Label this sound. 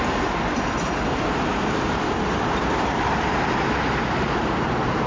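diesel locomotive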